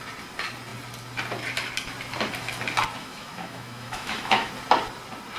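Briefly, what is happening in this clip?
Scattered light clicks and taps of a black plastic project enclosure being closed and handled.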